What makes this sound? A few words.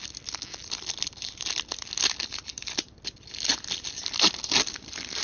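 foil wrapper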